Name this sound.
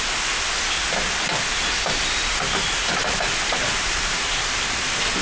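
wood knocks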